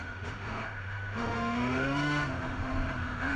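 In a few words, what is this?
motorcycle engine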